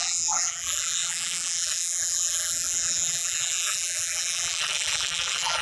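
Angle grinder cutting into a motorcycle's metal muffler canister: a loud, steady high hiss of the disc on metal, dipping briefly about half a second in. The muffler is being cut open to gut its insides.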